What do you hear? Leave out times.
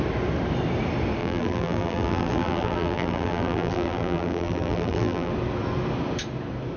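A steady rumbling noise with a few sharp metallic knocks, of tools working under a vehicle, scattered through it.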